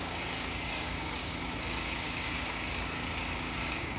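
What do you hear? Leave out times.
A motor running steadily, a low continuous mechanical rumble with hiss.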